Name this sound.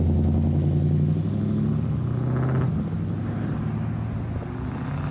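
pickup truck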